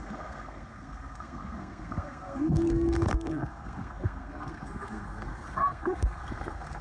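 River water flowing and gurgling around inflatable tubes. About two and a half seconds in there is a brief loud sound with a steady low pitch, and a few short knocks follow near the end.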